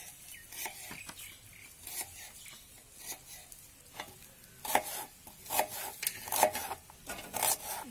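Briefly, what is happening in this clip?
Knife slicing a red onion on a plastic cutting board.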